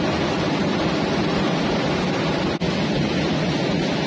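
Steady rushing of a fast-flowing river over rocks, with a momentary break about two and a half seconds in.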